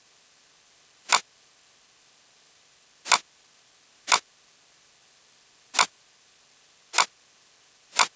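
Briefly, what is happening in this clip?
Computer mouse clicks.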